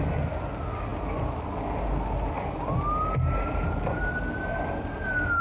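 An emergency vehicle's siren wailing, a single tone that slowly falls, rises again about two and a half seconds in, and starts to fall near the end. Two dull thuds of feet landing on an exercise mat, the first just after the start and the second about halfway through, are the loudest sounds.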